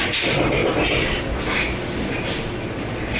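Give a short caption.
Electrolux top-load washing machine agitating a heavy king-size blanket in deep water.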